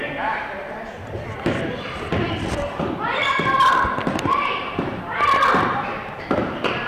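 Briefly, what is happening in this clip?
A basketball being dribbled and bouncing on a hardwood gym floor, with repeated sharp bounces echoing in the large gym.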